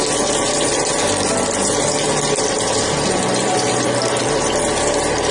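Hotdogs simmering in a shallow layer of water in a nonstick pan, a steady bubbling crackle.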